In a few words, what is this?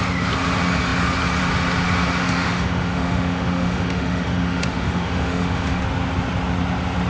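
machine hum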